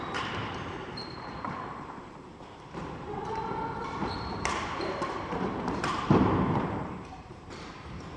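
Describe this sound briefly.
Badminton doubles rally: repeated sharp racket strikes on a shuttlecock and short squeaks of court shoes on a wooden sports-hall floor, echoing in a large hall.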